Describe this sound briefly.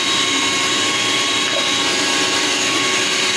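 Usha food processor motor running steadily while kneading maida dough in its bowl, with a high whine that drifts slowly lower in pitch.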